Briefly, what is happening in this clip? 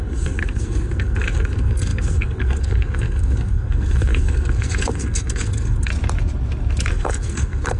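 Car driving over a rough sandy track, heard from inside the cabin.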